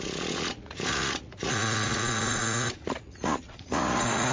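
Small nitro RC car engine being cranked in several short rattling bursts. It fires briefly once, then catches about four seconds in and runs steadily with a high whine.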